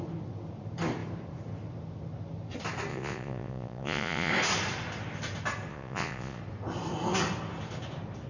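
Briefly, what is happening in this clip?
Star Trac plate-loaded chest press worked through a set under four 45 lb plates: clunks and knocks from the lever arms and plates, with a man's strained grunts and exhalations on the heavy pushes, over a steady low hum.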